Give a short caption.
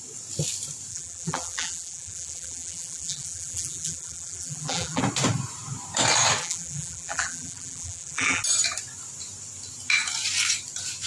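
Scattered clinks and knocks of kitchen utensils and containers being handled, a few at a time.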